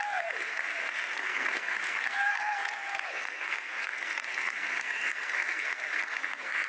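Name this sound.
audience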